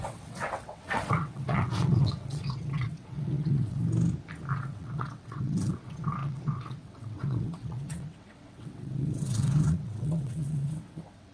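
A cat crunching dry kibble from a stoneware bowl, many small crisp clicks, while purring in patches that stop and start.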